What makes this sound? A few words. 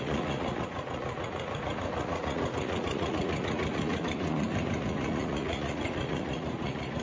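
tractor engine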